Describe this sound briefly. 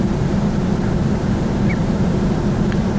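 Steady low rumble with a hum near the bottom of the range.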